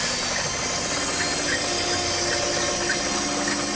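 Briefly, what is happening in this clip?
Boat engine running steadily, with a constant hum and the wash of water alongside the hull.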